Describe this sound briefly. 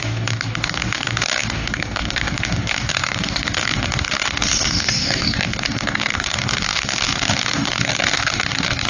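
Fireworks going off.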